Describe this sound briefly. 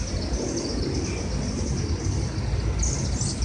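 Outdoor evening garden ambience: a steady low rumble of wind on the phone's microphone under continuous high, rapid chirping from small creatures. The opening flowers themselves make no sound.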